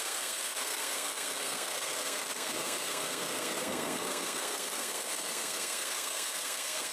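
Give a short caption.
Small gasoline engine of a portable bandsaw mill running steadily under load as the band blade cuts through a log, over a constant hiss.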